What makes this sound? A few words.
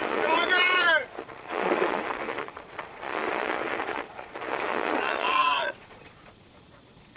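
golf cart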